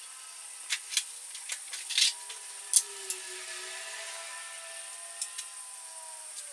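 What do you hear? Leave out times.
Saucepan of water heating on a lit gas burner: a steady faint hiss with a faint wavering hum, broken by scattered sharp ticks, a few in quick pairs.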